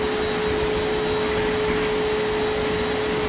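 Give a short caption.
Vacuum cleaner running steadily under a desk, a constant motor whine over its airflow noise.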